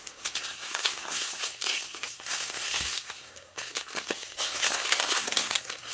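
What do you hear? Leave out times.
Small plastic bags of resin diamond-painting drills crinkling and rattling as the strips of bags are handled and shaken, with many quick crackles throughout.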